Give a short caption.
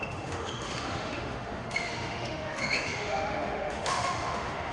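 Badminton rackets striking a shuttlecock during a doubles rally: sharp hits at irregular intervals, over voices echoing in a large sports hall.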